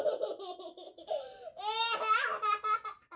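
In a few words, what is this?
laughter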